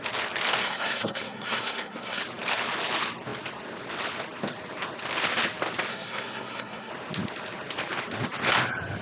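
Clear plastic zip-top bags crinkling and rustling as small parts are pushed back into a bag by hand, with a few sharp clicks. Near the end there is a sharp knock, followed by a short low thump.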